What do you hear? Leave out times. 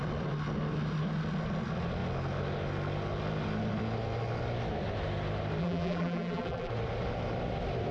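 Archive AM60 125cc single-cylinder motorcycle engine running under way, heard from on the bike.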